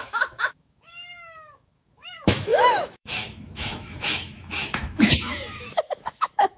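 Domestic cat meowing: a quick run of four short meows, then a single louder one, among knocks and clicks, with a fast string of short sounds near the end.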